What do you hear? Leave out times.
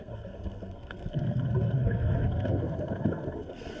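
Scuba regulator breathing heard underwater: exhaled bubbles rising in a low bubbling rumble that swells and fades, and four short hisses as the diver inhales through the demand valve.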